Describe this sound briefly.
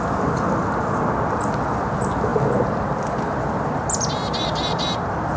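Small songbird calling: a few thin, very high chirps.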